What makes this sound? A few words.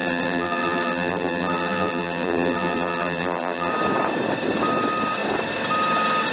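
warning beeper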